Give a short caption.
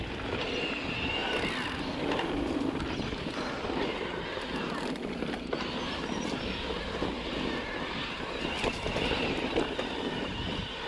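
Electric mountain bike ridden along a dirt trail: tyre noise with frequent rattling knocks from the bike over bumps, and wind rumbling on the microphone.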